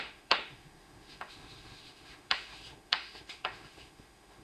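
Chalk writing on a blackboard: several sharp, irregularly spaced taps of the chalk hitting the board, with short scratchy strokes between them.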